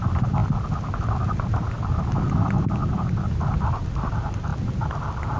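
Muffled underwater noise picked up by a compact camera sealed in a soft plastic waterproof bag: a steady dull hiss with an irregular crackle through it, and one sharp click about two and a half seconds in.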